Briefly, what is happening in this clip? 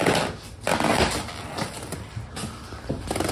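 Small hands rubbing and squeezing an inflated latex balloon: irregular scraping and squeaking rubs in several bursts.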